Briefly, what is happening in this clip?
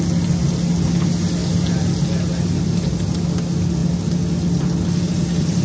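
Marinated chicken pieces sizzling as they shallow-fry in hot oil in two pans, a steady hiss with a steady low hum underneath.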